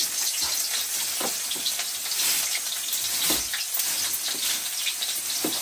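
Steady low sizzling from a wok heating over a wood fire, with small scattered crackles and the light rustle of a plastic bag being opened.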